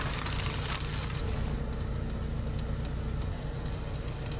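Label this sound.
frying food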